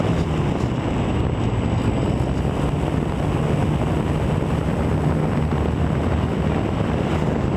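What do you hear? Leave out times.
Radio-controlled Super Cub model airplane's motor and propeller running in flight, recorded on board. The hum's pitch steps up and down a few times, and wind rushes over the microphone.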